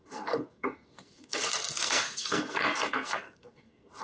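A deck of oracle cards being shuffled by hand: papery flicking and slapping of the cards in a few short bursts, then a longer run of about two seconds, then another short burst near the end.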